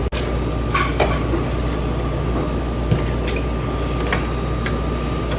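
Soft squishes and a few light clicks as pieces of cooked chicken breast are picked by hand from a glass dish and dropped into broth in an electric pressure cooker, over a steady faint hum.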